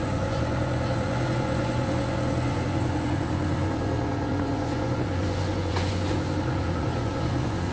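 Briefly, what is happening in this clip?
Kato crawler excavator's diesel engine running steadily.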